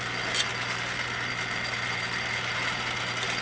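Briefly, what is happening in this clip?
Metal lathe running, its three-jaw chuck spinning while the tool takes a roughing cut on a metal part.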